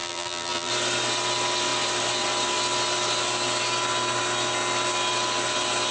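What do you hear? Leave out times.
Foot-pedal-controlled rotary tool fitted with a jewelry burr, running with a steady high whine at constant speed while it grinds a moulded seam line off a small plastic model part.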